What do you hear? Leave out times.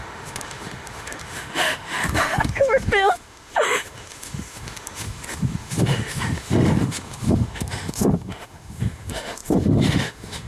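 Children running through a cornfield.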